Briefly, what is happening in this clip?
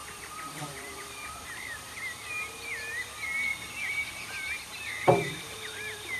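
Wild birds singing over open water: a run of short warbling, whistled phrases, with a steady high insect drone behind them.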